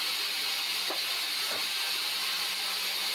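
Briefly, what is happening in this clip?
Large vertical band saw running and cutting a log of dry wood into boards: a steady loud hiss of the blade in the wood over a constant low motor hum, with a few faint knocks.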